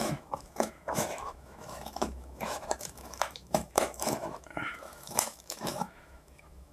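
Scissors cutting through packing tape and cardboard on a parcel: a quick, irregular run of sharp crunching snips that stops about a second before the end.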